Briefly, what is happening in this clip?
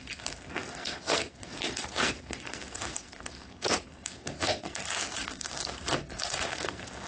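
Glossy slime being squeezed, pressed and stretched by hand: a dense run of irregular sticky pops and crackles.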